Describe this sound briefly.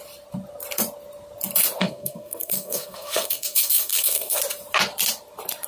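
Irregular sharp clicks, snips and short tearing noises of hands-on bench work on a battery pack, over a faint steady hum.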